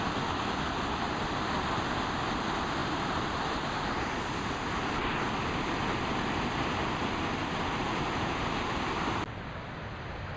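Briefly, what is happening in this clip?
Steady rushing of river water flowing through a concrete channel and spilling over a low weir, heard in several cut-together stretches.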